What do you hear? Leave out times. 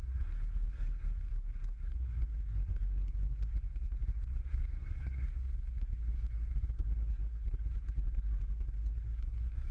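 PGO 500i off-road buggy's engine running under way, heard from on board: a steady low drone whose pitch rises and falls a little as the throttle changes.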